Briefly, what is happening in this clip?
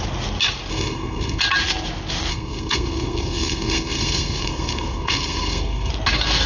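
Pickaxe striking hard, dry ground.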